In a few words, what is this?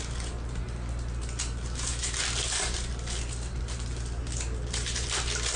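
card pack wrapper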